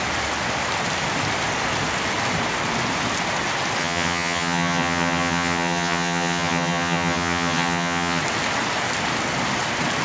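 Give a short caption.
Steady rain falling, an even dense hiss.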